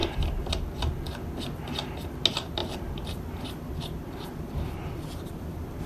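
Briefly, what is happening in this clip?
Quick small clicks and light scraping of metal parts handled by hand as an aluminium spinner cap is turned onto the threaded hub of an RC plane's propeller.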